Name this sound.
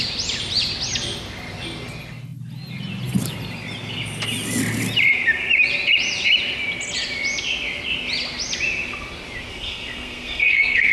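bird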